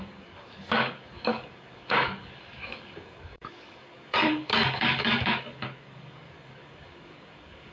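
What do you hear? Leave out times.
Kitchen knife chopping garlic on a wooden cutting board: a few single knocks.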